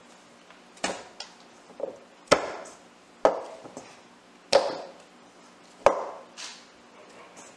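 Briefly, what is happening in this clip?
Hands kneading rice-flour and tapioca-starch dough in a glass mixing bowl.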